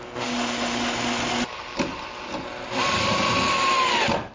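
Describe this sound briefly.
Cordless drill-driver driving screws into a 9mm plywood track bed.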